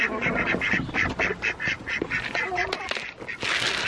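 Ducks quacking in a rapid run of short calls among chickens, with a sharp click about three seconds in. Near the end, feed poured from a bucket onto the grass adds a hiss.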